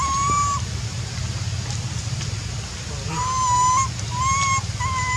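Young macaque giving high, whistle-like coo calls: one short call just after the start, then three more in quick succession in the second half.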